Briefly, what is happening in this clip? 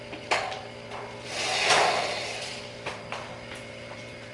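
Wet string mop swishing and splashing on a tiled floor over a steady hum.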